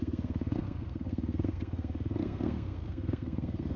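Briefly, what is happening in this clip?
Dirt bike engine running steadily under way on rough trail.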